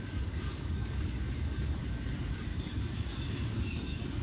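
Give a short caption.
Double-stack container train's cars rolling past on the rails, a steady low rumble.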